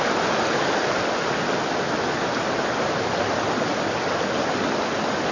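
Shallow river running fast over stones: a steady, even rush of water.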